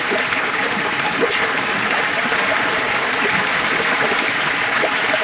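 Battered chicken pieces deep-frying in a vat of hot oil, a steady sizzle and crackle of bubbling oil, with a single sharp click about one and a half seconds in.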